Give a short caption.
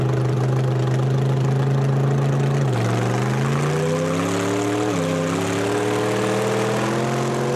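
Mega truck's engine heard from aboard the truck, running steadily.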